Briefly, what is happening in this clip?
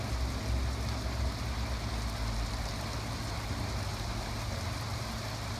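Thunderstorm rain falling steadily.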